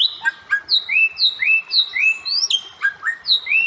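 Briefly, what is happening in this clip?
Bali mynas calling. A few faint calls come first.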